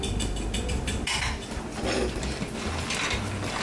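Kitchen clatter of dishes and utensils on a counter: many light clicks, with a couple of louder knocks about one and two seconds in, over a low steady hum.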